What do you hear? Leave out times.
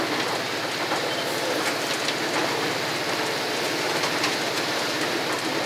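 Steady running noise of a train at about 120 km/h, heard from inside the driver's cab, with a few faint clicks from the wheels on the track.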